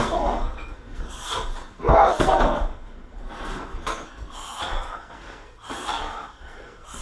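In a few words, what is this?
heavy bag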